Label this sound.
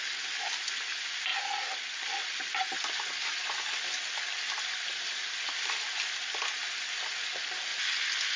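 frying meat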